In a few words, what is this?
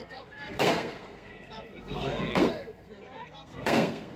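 fireworks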